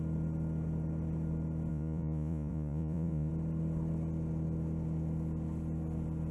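Small boat's motor running at a steady speed while the boat travels, an even hum with no change in pitch.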